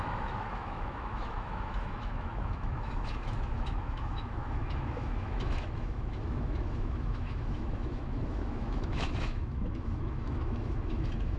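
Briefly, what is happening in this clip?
Wind buffeting a bicycle-mounted camera's microphone while riding along a city street, with steady low road rumble.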